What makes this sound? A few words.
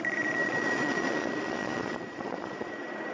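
cooling fan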